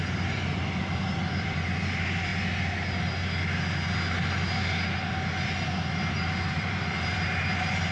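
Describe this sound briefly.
Small drone's electric motors and propellers whining steadily in flight, the pitch wavering a little as the throttle changes.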